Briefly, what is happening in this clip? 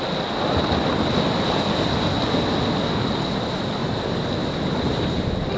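Wind buffeting the microphone over choppy sea, with waves sloshing around a sea kayak and breaking on rocks alongside.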